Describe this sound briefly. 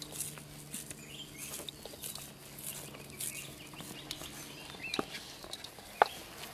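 Hands squeezing and packing a crumbly food mash into balls in a stainless steel bowl, with scattered short clicks and knocks.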